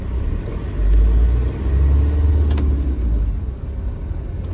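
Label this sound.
car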